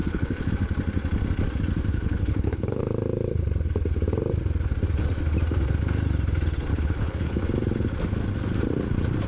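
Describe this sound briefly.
Hero Xpulse 4V motorcycle's single-cylinder engine running as the bike is ridden off-road.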